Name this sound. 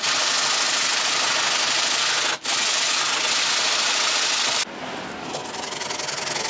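file and grinder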